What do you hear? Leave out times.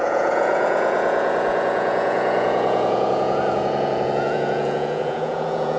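Engine sound of radio-controlled model construction machines.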